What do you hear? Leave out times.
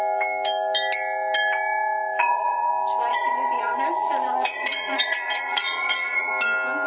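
Aluminum solfeggio tuning tubes struck one after another, each ringing on with a long sustain so the pure tones overlap into a chime-like wash.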